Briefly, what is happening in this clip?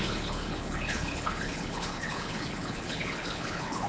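Water dripping and trickling steadily, in many small scattered drops.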